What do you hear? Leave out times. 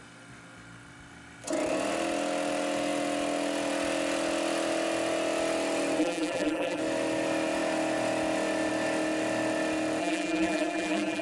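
Small portable air compressors running for comparison: a quiet oil-free Eagle EA-2000 Silent Series compressor gives a low, steady hum.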